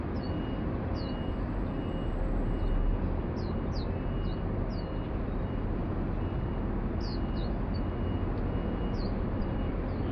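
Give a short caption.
White-eyes calling with many short, high, downward chirps, scattered singly and in quick clusters, over a steady background hum of city traffic.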